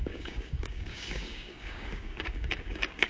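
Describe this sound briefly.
Ice hockey skates scraping and carving on the ice, with scattered sharp clacks of sticks and puck.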